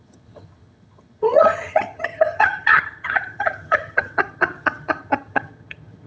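High-pitched human laughter: a long run of quick 'ha' bursts, about four a second, starting about one and a half seconds in and stopping about six seconds in.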